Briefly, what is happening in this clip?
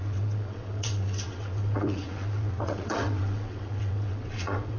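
Seasonings being cut up by hand.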